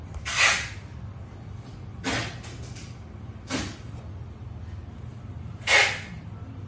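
Four short hissing swishes about a second and a half apart, the first and last the loudest, over a steady low hum.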